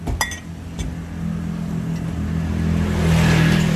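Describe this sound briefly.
Glass mugs and a metal ladle clinking lightly and repeatedly as drinks are ladled from big glass jars.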